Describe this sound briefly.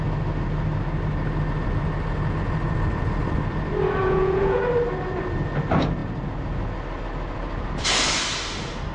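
Diesel engine of a heavy tilt-bed flatbed truck running steadily while it unloads a bundle of wooden roof trusses.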